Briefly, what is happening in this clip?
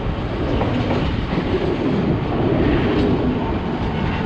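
Passenger train carriage in motion, heard from inside: a steady rumble of wheels on rails with clickety-clack over the rail joints.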